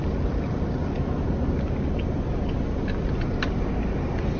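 Steady low hum inside a car's cabin, with a few faint soft clicks of someone chewing a mouthful of bagel.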